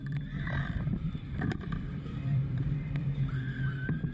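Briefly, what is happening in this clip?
Mondial Shake thrill ride running at speed, heard from inside a spinning car: a steady low machine hum under rushing air, with irregular sharp knocks and rattles as the car swings.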